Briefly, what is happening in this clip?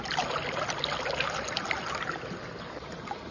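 A hand swishing and splashing through a shallow, clear stream over stones, over the steady trickle of running water.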